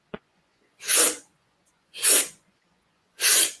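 A man's three short, sharp breaths, about a second apart, with silence between: quick, forceful breaths of the explosive kind used in freestyle breathing. A faint click comes just after the start.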